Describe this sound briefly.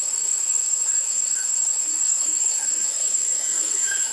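A steady, high-pitched chorus of insects droning without a break.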